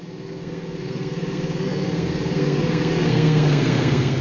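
Piston-engine propeller aircraft flying past: a steady, pulsing engine drone that grows louder for about four seconds, then fades away near the end.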